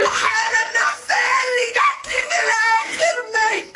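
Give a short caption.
A woman crying hard, sobbing and wailing in high, breaking cries.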